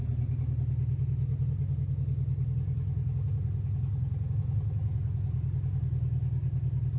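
Toyota Kijang/Corolla DX four-cylinder engine, swapped into an old Mercedes-Benz sedan, idling steadily with an even low pulse.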